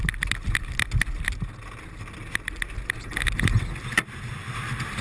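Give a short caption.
Bobsled push start.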